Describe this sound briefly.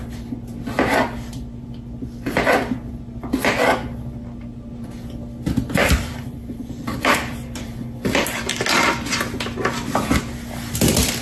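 Kitchen knife halving small potatoes on a cutting board.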